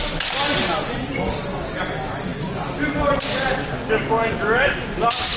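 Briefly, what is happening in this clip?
Sword blades clashing in a HEMA bout.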